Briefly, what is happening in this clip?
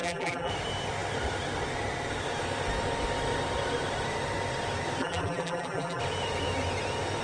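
Creality CR-10 3D printer running a print: its stepper motors sing short tones that change pitch from move to move over the steady whir of its fans.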